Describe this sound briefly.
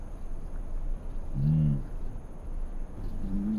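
Layered nature ambience in three parts: first a low rumbling bed with steady high insect trilling and two short, low animal calls.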